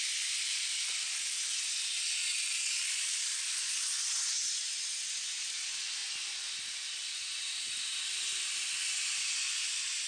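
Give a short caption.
TOMIX N-scale model train, an electric locomotive hauling passenger cars, running on plastic elevated track.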